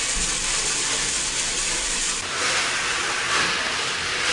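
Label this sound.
parts tumbler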